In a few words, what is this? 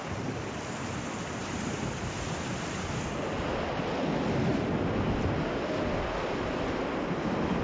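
river rapids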